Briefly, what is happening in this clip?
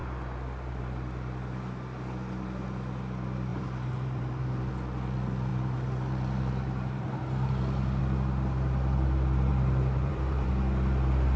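Ffestiniog Railway narrow-gauge diesel locomotive hauling coaches, its engine running steadily and growing louder as it approaches.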